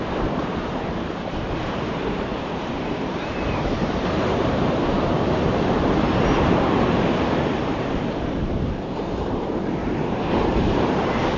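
Atlantic surf breaking and washing up the sand in a continuous hiss that swells about halfway through and again near the end, with wind buffeting the microphone.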